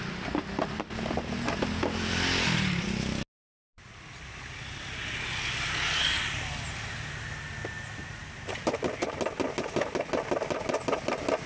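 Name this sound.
knife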